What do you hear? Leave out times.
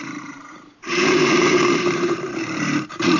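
Brown bear roaring.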